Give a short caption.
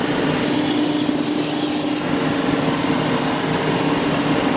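Delta belt-and-disc sander running steadily together with the shop vac hooked to it for dust collection, while thin wooden whirligig blades are pressed against the belt to sand them to an even thickness.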